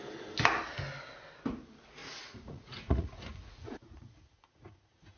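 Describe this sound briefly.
Bathroom sink tap running.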